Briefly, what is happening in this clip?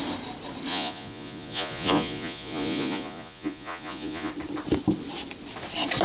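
Handling noise on a wooden workbench: a small electric fan motor and a steel ruler are set down and shifted on wood.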